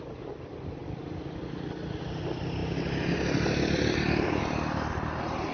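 A black SUV driving past close by on the road, its tyre and engine noise swelling to a peak about three and a half seconds in and then fading as it goes by. A motorcycle follows near the end.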